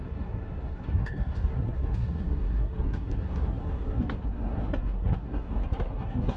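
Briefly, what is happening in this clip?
Ganz articulated tram passing close by, a steady low rumble with its wheels clattering over the rail joints.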